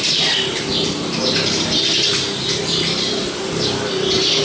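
Birds chirping outdoors, short high calls repeating every half second or so, over a steady low hum.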